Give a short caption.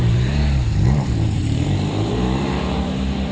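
Cars and a van driving past close by, their engines revving up and down in pitch as they pull away over a low engine rumble.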